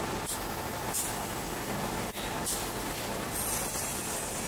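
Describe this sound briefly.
CO2 laser cutting machine running through a cutting cycle on 1.1 mm ITO glass.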